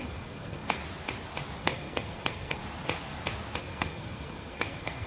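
Scissors snipping through the ends of a gathered ponytail: a run of faint, quick clicks, about three a second.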